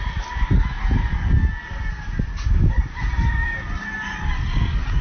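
Gamecocks crowing across a farm yard, several long calls overlapping. Frequent low thumps knock on the microphone throughout.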